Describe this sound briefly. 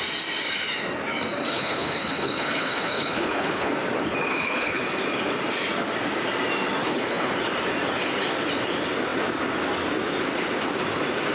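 R142A subway train running through a tunnel, heard from inside the car: a steady rumble of wheels on rail.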